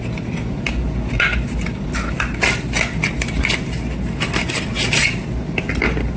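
Small paperboard lipstick box and its plastic tube being handled: scattered light clicks and short rustles as the box is opened and the tube taken out.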